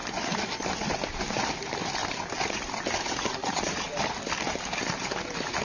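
Several horses walking on gravel, their hooves crunching in an irregular stream of short crackles, with faint voices of onlookers behind.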